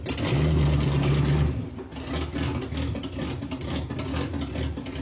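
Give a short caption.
1985 Chevy K10 pickup's engine revving in repeated bursts as the truck is driven to climb onto ramps, which is hard because there is no weight on the rear wheels.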